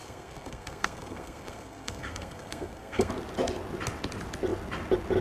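Laptop keyboard typing: irregular, quick keystroke clicks as a line of code is typed.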